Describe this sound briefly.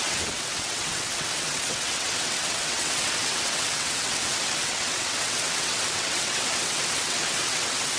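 Misol-Ha waterfall's water plunging close by into its pool: a steady, loud hiss of falling water and spray, with no change in level.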